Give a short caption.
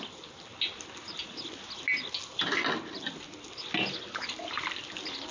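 Hot oil frying a giant cheburek in a cast-iron kazan.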